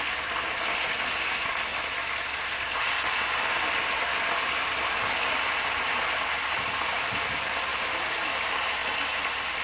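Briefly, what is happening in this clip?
Tilapia pieces shallow-frying in hot cooking oil in an aluminium wok, with a steady sizzle and a few faint clicks.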